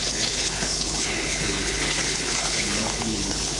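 Steady hiss with a low electrical hum: the constant background noise of a lecture-hall recording.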